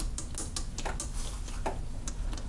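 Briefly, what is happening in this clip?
Light, irregular metal clicks and ticks as a long bolt is threaded by hand into the crankcase of a KTM 450 SX-F engine, feeling for the crankshaft notch that locks it at top dead center.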